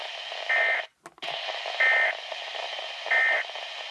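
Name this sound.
weather radio alert tones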